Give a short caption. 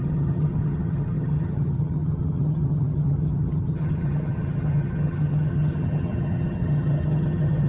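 Boeing 737-800 cabin noise in flight: the steady low rumble of the CFM56 engines and airflow, heard from a window seat over the wing.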